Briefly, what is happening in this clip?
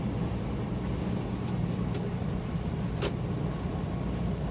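Steady low drone of a semi-truck's diesel engine and road noise heard inside the cab at highway speed.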